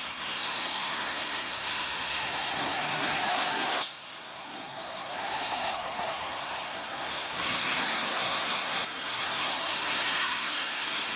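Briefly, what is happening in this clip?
Road traffic on wet, slushy streets: cars and lorries passing, with steady tyre hiss off the wet road and engine noise.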